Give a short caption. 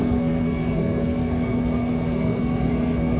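Cabin noise inside a Bombardier CRJ200 regional jet on approach: the steady drone of its rear-mounted CF34 turbofans and airflow, with a strong steady hum over a low rumble and faint high whines.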